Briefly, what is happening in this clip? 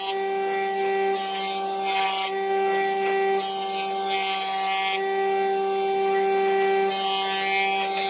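Jointer running with a steady motor whine while its cutterhead planes a board pushed across it.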